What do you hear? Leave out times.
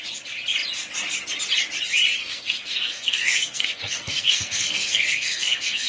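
Fischer's lovebirds chattering: a dense, continuous run of high-pitched chirps and squeaks from several birds at once.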